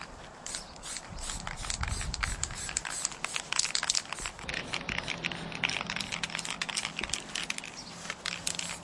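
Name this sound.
scraping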